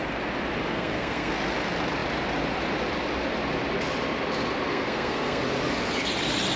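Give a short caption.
Several go-kart engines running steadily as the karts lap an indoor track, loud and continuous in a large hall.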